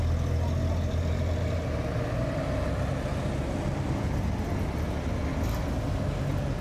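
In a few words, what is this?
vehicle engines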